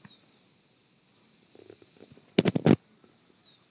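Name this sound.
insects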